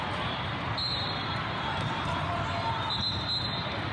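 Volleyball gym ambience: balls bouncing and being struck on the court, over a steady background of voices in a large, echoing hall.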